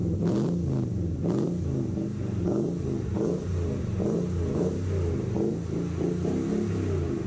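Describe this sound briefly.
Toyota Tundra engine running through an aftermarket CORSA dual-pipe exhaust, a low rumble whose pitch rises and falls a little.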